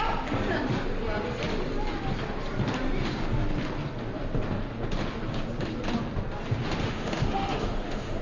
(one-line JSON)
{"title": "vianden, castle, wooden floor", "date": "2011-08-09 21:28:00", "description": "In the upper level of the castle. The sound of the wooden floor as the visitors move around on it.\nVianden, Schloss, Holzboden\nIm Obergeschoss des Schlosses. Das Geräusch des alten Holzbodens, auf dem die Besucher laufen.\nVianden, château, sol en parquet\nAu premier étage du château. Le bruit du parquet en bois sur lequel se déplacent les visiteurs.\nProject - Klangraum Our - topographic field recordings, sound objects and social ambiences", "latitude": "49.94", "longitude": "6.20", "altitude": "291", "timezone": "Europe/Luxembourg"}